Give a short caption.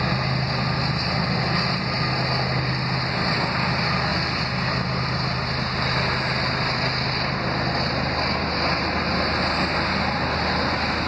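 A CSX freight train rolling past mixed with road traffic: a steady rumble and hiss.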